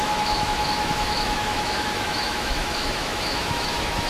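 Insects chirping: short, high chirps repeating about two to three times a second over a steady hum and hiss.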